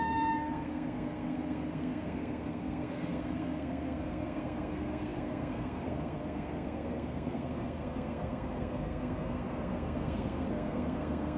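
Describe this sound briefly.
WAP-7 electric locomotive's horn.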